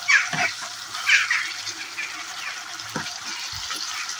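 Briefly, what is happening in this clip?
Marinated chicken pieces sizzling steadily as they fry in hot oil in a metal pot.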